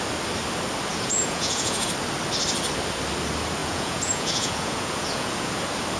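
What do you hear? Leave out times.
A small songbird calling.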